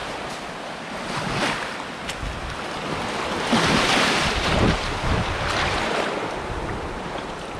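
Surf washing up the beach, one wave surging louder about three and a half seconds in, with wind buffeting the microphone.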